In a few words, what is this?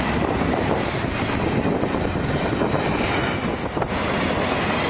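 freight train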